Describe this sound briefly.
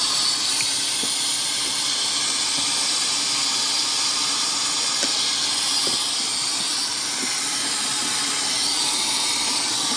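Steady hiss of steam from a one-foot gauge live-steam tank locomotive being raised in steam, with a few faint light clicks scattered through it.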